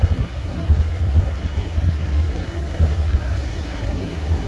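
Low, uneven rumble of road traffic.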